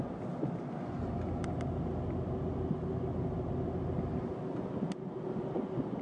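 Steady in-cabin rumble of a Changan CS75 SUV on the move: road and tyre noise with its 1.8-litre petrol engine running, and a few faint clicks.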